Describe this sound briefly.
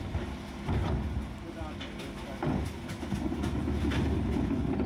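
Dennis Elite 6 refuse truck at work, its engine running under the Terberg electric bin lift tipping black wheelie bins of glass, tins and plastic into the hopper. Repeated knocks and clatter come from the bins and their contents.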